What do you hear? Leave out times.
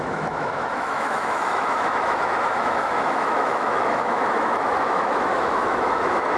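Long freight train of hopper and goods wagons passing close by, its wheels rumbling on the rails.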